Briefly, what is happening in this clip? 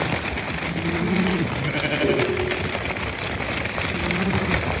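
A flock of sheep moving through a dirt yard: a steady shuffle of many hooves, with short, low bleats breaking out now and then throughout.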